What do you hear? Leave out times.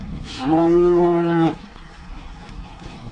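Cows and calves bawling, many long moos from several animals overlapping, some deep and some higher-pitched.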